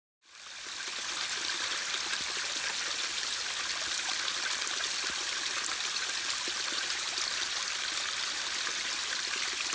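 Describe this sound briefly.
Runoff water trickling off a sandstone ledge and splashing onto the rocks below.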